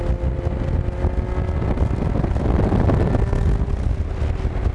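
1989 Kawasaki Ninja GPX750R's inline-four engine running as the bike rides along, with heavy wind buffeting on the microphone. The engine note holds steady, then shifts about one and a half seconds in.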